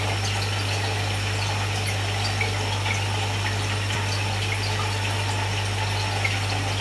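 Aquarium air-stone bubbles streaming up and breaking at the water surface, a steady fizz flecked with tiny pops, over a constant low hum from the tank equipment.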